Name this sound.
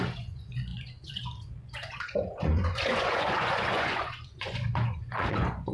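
running tap water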